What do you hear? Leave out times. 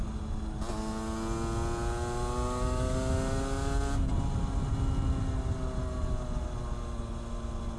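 Motorcycle engine accelerating through the gears.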